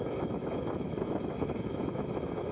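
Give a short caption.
Wind rushing and buffeting over the camera microphone as a road bike descends at about 38 mph.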